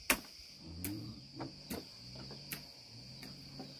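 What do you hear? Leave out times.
Steady high-pitched insect chorus, crickets or cicadas.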